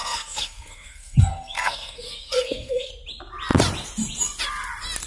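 Small finches chirping with short, repeated calls, with a couple of sharp knocks, the loudest about three and a half seconds in.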